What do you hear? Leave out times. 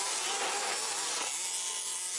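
Several electric 1/10-scale 2WD remote-control buggies racing on a dirt track, their motors whining in overlapping tones that rise and fall with the throttle, over a steady hiss from the track.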